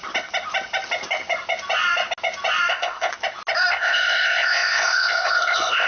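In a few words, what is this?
chicken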